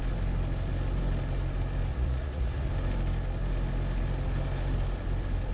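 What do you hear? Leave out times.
Hi-Max ultralight airplane's engine and propeller droning steadily in flight, heard from inside the cockpit.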